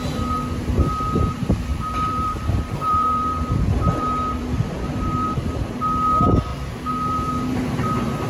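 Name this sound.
reversing alarm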